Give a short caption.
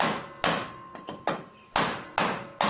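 Hammer blows on a wooden block held against a lawn tractor's front stub axle, driving the stub axle out of its steering bearings.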